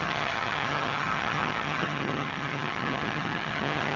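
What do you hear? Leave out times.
Wind rushing over the microphone of an action camera on a road bike ridden in gusty wind, mixed with tyre and road noise.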